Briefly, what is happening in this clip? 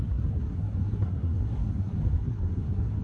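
Inside the cabin of a jet airliner on final approach: the steady low rumble of the underwing jet engine and rushing air, with a faint steady hum running through it.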